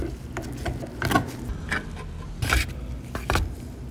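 Metal lid being pried off a can of Rust-Oleum hammered paint with a small flat tool: about half a dozen short metallic clicks and scrapes of lid and tool against the can's rim, the longest scrape near the end.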